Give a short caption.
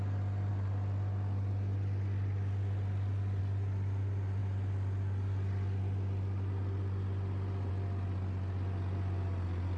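Massey Ferguson 7250's 50 hp diesel tractor engine running steadily at a constant note while the tractor works a field with a 14-disc harrow, heard from the driver's seat.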